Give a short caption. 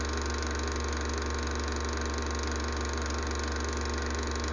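16mm cine projector running.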